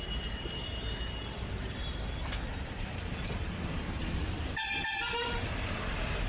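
Steady rumble of street traffic, with a vehicle horn honking once, briefly, about five seconds in.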